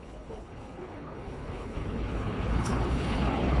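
Road traffic: a motor vehicle approaching on the street, its engine rumble and tyre noise growing steadily louder.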